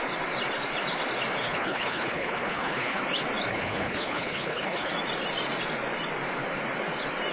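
Steady outdoor background hiss with faint, scattered high bird chirps throughout, and a single short thump about three seconds in.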